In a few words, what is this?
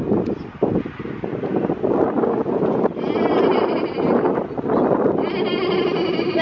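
child voice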